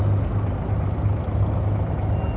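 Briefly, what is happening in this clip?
Wooden passenger boat's engine running steadily with an even, low drone as the boat moves slowly through the water.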